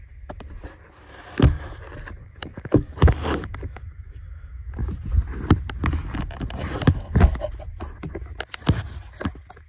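Handling noise from a handheld camera being moved about: rustling and scraping with several sharp knocks and bumps at irregular moments.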